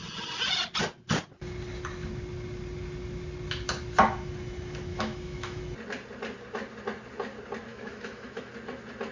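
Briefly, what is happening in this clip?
Workshop work sounds.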